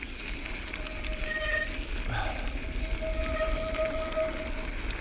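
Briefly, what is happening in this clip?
Mountain bike rolling along a gravel road, with steady tyre and wind noise.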